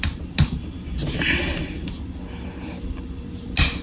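Small plastic LEGO pieces clicking as they are handled and pressed together: two light clicks early, some soft handling, and one sharper, louder click near the end.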